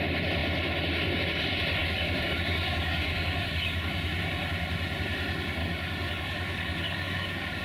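Passenger train pulled by a CFR class 64 'GM' diesel-electric locomotive running away, its engine's low steady drone and the rolling of the coaches fading as it recedes.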